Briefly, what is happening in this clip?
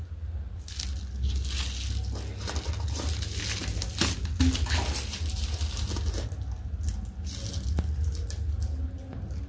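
Plastic stretch-film wrapping being peeled off a mirror and crumpled, crinkling and tearing in irregular crackles.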